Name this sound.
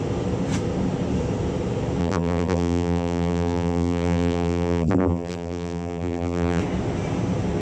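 wooden mallet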